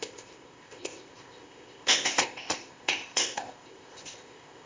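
A run of sharp metallic taps and clinks, loudest in a quick cluster of about eight in the middle: small steel bowls and a steel spoon knocking together, with fainter clicks before and one after.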